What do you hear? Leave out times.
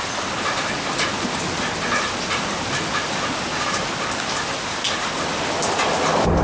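Steady rain falling.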